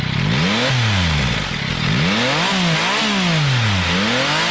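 Yamaha Tracer 9GT's CP3 900cc three-cylinder engine free-revving on the stand: the throttle is blipped repeatedly, the engine note rising and falling with each blip.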